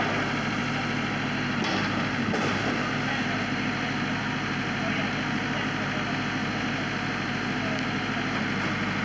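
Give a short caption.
Backhoe engine running steadily as the arm works, with a handful of loud knocks over it.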